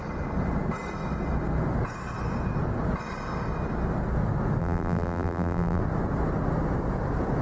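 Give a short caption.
Engine of a truck-mounted aerial lift running steadily while its hydraulic boom is raised.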